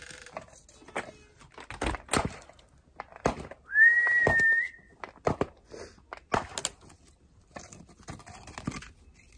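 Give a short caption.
Hatchet chopping kindling on a wooden chopping block.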